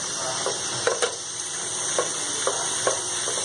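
Green chillies, onion, garlic and ginger sizzling in oil in a kadhai while being stirred with a spatula: a steady sizzle with irregular soft taps and scrapes of the spatula against the pan.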